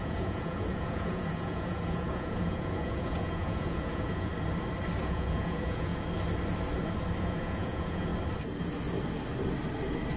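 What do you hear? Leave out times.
Mysore bondas deep-frying in a kadai of hot oil: a steady sizzle mixed with the constant roar of the gas stove burner beneath it.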